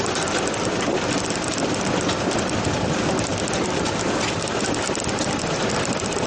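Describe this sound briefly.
Off-road vehicle jolting slowly along a rutted dirt track, heard from inside the cab: steady running and road noise full of constant rattling.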